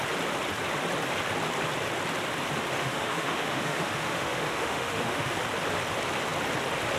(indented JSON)
{
  "title": "velbert neviges, schloss hardenberg, bach",
  "description": "kleiner bachfall, mittags\nsoundmap nrw: social ambiences/ listen to the people - in & outdoor nearfield recordings",
  "latitude": "51.32",
  "longitude": "7.08",
  "altitude": "151",
  "timezone": "GMT+1"
}